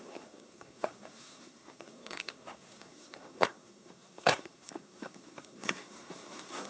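Pomeranian eating dry kibble off a paper plate: scattered crunches and clicks at irregular intervals, the loudest a little under four and a half seconds in.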